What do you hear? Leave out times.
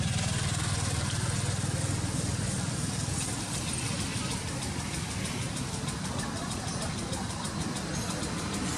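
A motor vehicle's engine going past, a low drone whose pitch slowly rises and falls.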